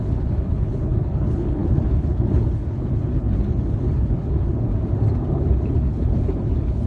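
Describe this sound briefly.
Ford Mustang driving at a steady speed on a dirt road: a constant low rumble of engine and tyre noise on the dirt surface.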